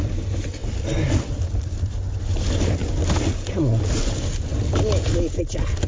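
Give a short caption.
Hands rummaging through rubbish in a dumpster, with plastic bags, cardboard and packing foam rustling and crinkling in frequent short clicks and knocks, all over a steady low hum.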